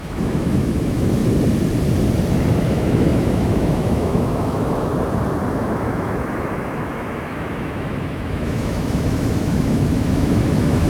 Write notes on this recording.
Sound of the waves, Zoom H2n MS+XY